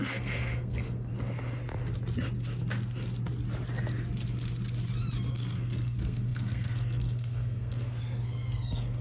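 British Shorthair kittens mewing in short, high-pitched calls, a couple about five seconds in and a quick run of them near the end, over small scrabbling and rustling sounds of play. A steady low hum runs underneath.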